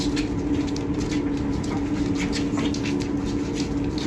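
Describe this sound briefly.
Catalan sheepdog puppies scuffling around a wicker dog basket, their claws pattering and clicking irregularly on a laminate floor and the wicker, over a steady low hum.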